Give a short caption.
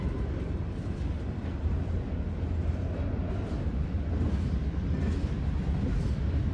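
A train rolling past, its wheels clicking over rail joints above a steady low rumble.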